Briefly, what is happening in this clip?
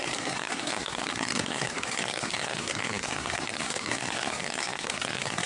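Steady rain falling: an even hiss with a dense patter of individual drops.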